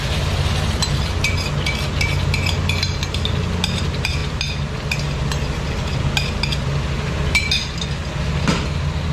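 A metal utensil clinking repeatedly against a ceramic bowl, two or three light ringing taps a second, as beaten egg is scraped out of the bowl into a wok. The taps stop near the end, and a steady low hum runs underneath.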